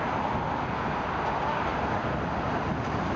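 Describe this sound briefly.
Steady, rushing roar of a British Airways Boeing 747-400's four jet engines as it lands, mixed with wind and road traffic noise.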